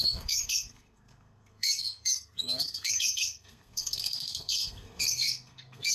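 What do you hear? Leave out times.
Rosy-faced lovebirds calling: many short, high, shrill chirps.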